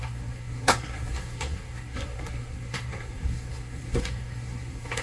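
A few light, irregularly spaced plastic clicks and taps from handling a plastic model-kit runner rack, over a faint steady low hum.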